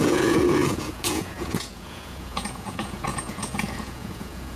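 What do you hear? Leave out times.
Handling noise while a camera is being moved and re-angled.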